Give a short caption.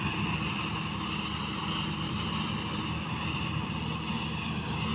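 New Holland TC5070 combine harvester running as it harvests barley.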